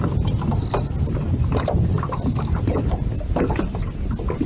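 Wind rumbling on the microphone over small waves lapping and slapping against the side of a small metal boat, with scattered light splashes and knocks.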